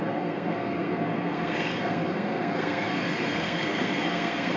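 Toyama Chiho Railway TLR0600 and T100 low-floor trams standing at a station: the steady hum of their onboard equipment, with a steady whine that stops near the end. A short hiss comes about one and a half seconds in.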